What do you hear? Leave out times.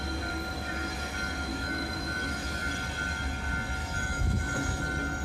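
Diesel-hauled freight train approaching slowly.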